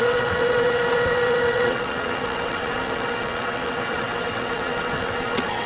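Steady electrical hum and hiss with a few faint constant tones. It drops a little in level about two seconds in, gives one small click near the end, and then cuts off abruptly.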